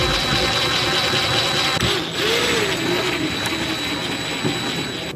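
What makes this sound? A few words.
drill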